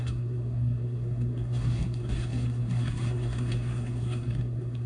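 Deco pen tape runner drawn down a paper planner page along a straight edge, making faint scattered small clicks and rustles as the tape rolls off, over a steady low hum.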